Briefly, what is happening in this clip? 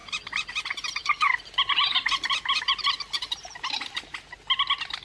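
Cuốc biển, a rail of wet rice fields, calling: rapid runs of repeated clucking notes in bursts with short pauses, a recording used as a trapping lure.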